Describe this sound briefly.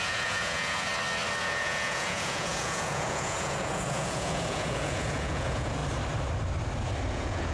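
Airbus A320 jet engines at takeoff thrust on the takeoff roll.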